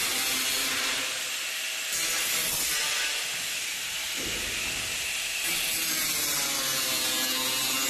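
Angle grinder with an abrasive cut-off disc cutting through galvanised steel decking sheet: a harsh, high-pitched grinding hiss over the motor's whine, which sags and rises as the disc is loaded. The cut eases off for a few seconds, then bears in again from about five and a half seconds in.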